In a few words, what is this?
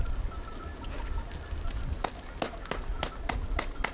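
knocks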